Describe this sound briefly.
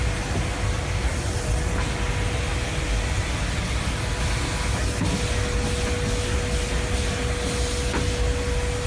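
Klenco Monsoon ST12 steam vacuum cleaner running steadily: a steady whine over an even hiss of suction as the floor tool is worked across the floor.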